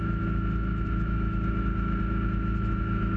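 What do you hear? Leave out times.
Motorcycle engine running steadily under way.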